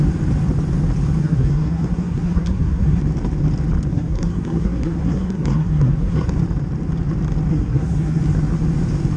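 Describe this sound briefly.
Steady wind rush on the microphone with tyre and road noise from road bicycles riding at race speed on asphalt.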